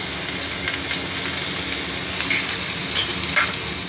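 Boiled potato pieces and peas sizzling in hot oil in an aluminium kadhai, a steady hiss, with a few sharp clicks of a metal spoon against the pan, the loudest about three-quarters of the way through.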